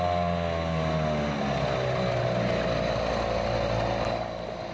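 Small 3.3 hp outboard motor on a kayak running at speed. About one and a half seconds in, its pitch drops as the revs fall and the sound turns rougher, then it gets a little quieter near the end.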